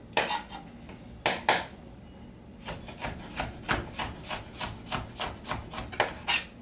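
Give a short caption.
Chef's knife slicing a bell pepper into thin strips on a plastic cutting board. It starts with scattered taps.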